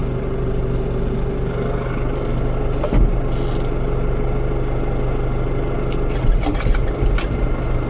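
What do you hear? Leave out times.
SAME Silver tractor engine running steadily, heard from inside the cab.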